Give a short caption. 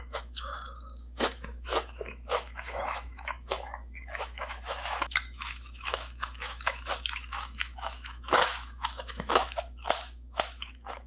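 Close-miked crunching and chewing of crisp, crumb-coated fried fish and french fries: dense, crackly bites one after another over a steady low hum.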